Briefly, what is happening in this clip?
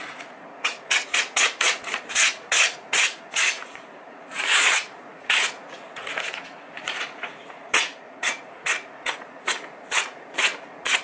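Freshly sharpened kitchen knife blades slicing through glossy catalogue paper as a sharpness test.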